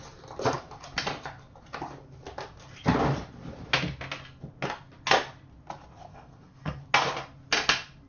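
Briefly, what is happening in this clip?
Cardboard case and metal card tins handled and unpacked: a string of irregular clicks, taps and knocks with brief scrapes, as tins are lifted out and set down on a glass counter and a tin lid is worked open.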